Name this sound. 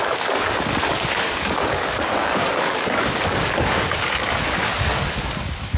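branches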